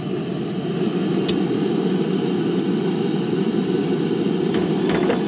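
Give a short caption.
A two-burner camp stove is lit: a click.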